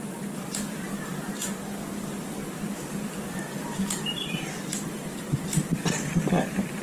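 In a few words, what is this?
clicks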